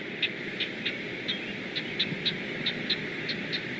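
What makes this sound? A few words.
heron chick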